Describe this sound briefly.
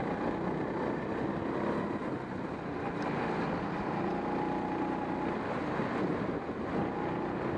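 Onboard sound of a racing go-kart at speed. The engine runs continuously, its pitch rising and falling again and again as it accelerates down the straights and eases through the corners.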